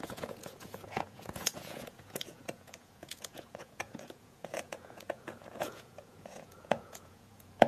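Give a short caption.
Cardboard packaging handled and opened by hand: irregular bursts of crinkling, scraping and tearing.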